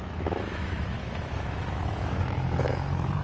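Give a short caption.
Dirt bike engines running and revving on a motocross track, in several spliced clips.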